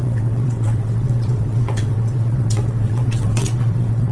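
Scattered light clicks and ticks, about one or two a second, from hands working the hair while curling it, over a steady low hum.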